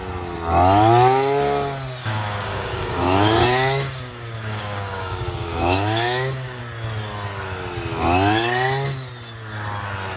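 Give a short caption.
Shoulder-carried brush cutter cutting wheat.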